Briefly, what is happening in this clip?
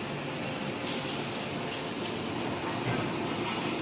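Forging-shop machinery running: a loud, steady mechanical din with no single press stroke or hammer blow standing out.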